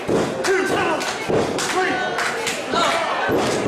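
Wrestling crowd shouting and yelling, with repeated thuds and slaps from the ring.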